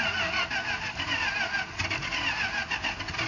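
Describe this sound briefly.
The 1951 Dodge Coronet's engine being cranked by its starter for a long stretch.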